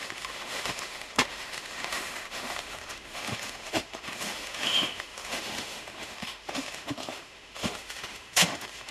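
Clear plastic garment bags crinkling and rustling as packed clothes are handled and one is pulled open, with a few sharp clicks among the rustling.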